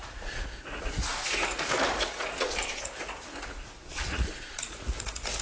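Footsteps on a concrete shop floor, with scattered knocks and clatter as an angle grinder and its cord are picked up from a toolbox. The grinder is not running.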